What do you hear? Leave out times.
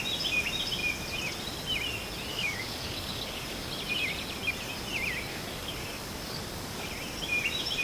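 Many birds chirping in quick, overlapping short calls that come in busier and quieter stretches, over a steady thin high tone.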